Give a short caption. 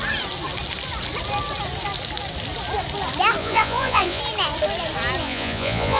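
Steady hiss of fountain water jets spraying onto a paved splash pad.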